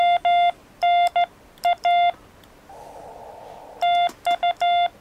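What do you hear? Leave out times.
Morse code (CW) sidetone from a Xiegu X-6100 transceiver: one steady pitch keyed on and off in dots and dashes from a paddle, sent in groups. Short stretches of narrow receiver hiss fill the gaps between groups.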